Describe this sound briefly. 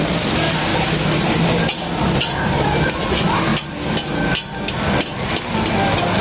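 Noodles frying in a hot wok with a steady sizzle, while a spatula stirs and tosses them, scraping and knocking against the wok several times.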